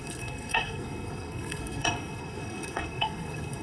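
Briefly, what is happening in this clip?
A glass bowl knocking against the rim of an aluminium stockpot as shredded roast chicken is tipped into the broth. About nine sharp, ringing clinks.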